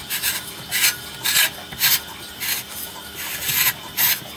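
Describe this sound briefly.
Metal screw base of a large glass light bulb scraping and clicking against a lampholder as it is twisted, in short irregular rasps: the thread is not catching.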